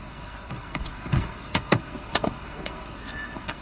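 Clicks and knocks inside a car as a car door is unlatched and opened and someone moves out of the seat, with one short beep about three seconds in.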